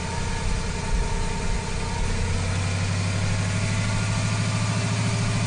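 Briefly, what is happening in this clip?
Ford 5.0 L Windsor V8 in an EB Fairmont Ghia running steadily with the bonnet open, held at raised revs to bleed air out of the cooling system after a radiator replacement.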